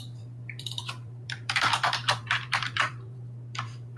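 Typing on a computer keyboard: a run of quick keystrokes, a few scattered at first and then a dense burst through the middle, over a faint steady low hum.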